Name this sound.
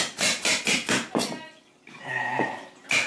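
hammer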